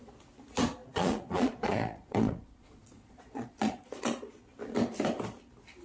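Kitchen knife slitting the packing tape and cardboard of a parcel box: a series of short, sharp scraping strokes in quick runs, with short pauses between.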